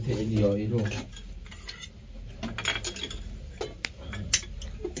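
Metal spoons clinking and scraping against a cooking pot, a metal tray and plates as food is served: a few separate clinks, the sharpest about four and a half seconds in.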